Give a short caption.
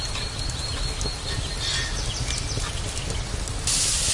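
Diced tomatoes and chopped vegetables sizzling in hot oil in a metal pan over a wood fire, stirred with a spoon that clicks and scrapes against the pan now and then.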